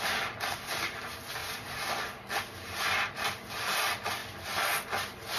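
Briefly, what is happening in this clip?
Soapy kitchen sponges squeezed and rubbed together by hand in a tub of dish-soap suds: wet squelching strokes.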